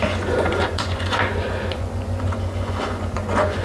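Hose fitting being screwed by hand onto a bidet seat's water inlet: light scattered clicks and ticks, with two sharper clicks about a second in.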